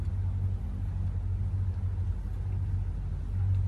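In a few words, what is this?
boat motor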